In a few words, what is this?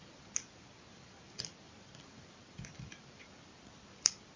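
plastic bag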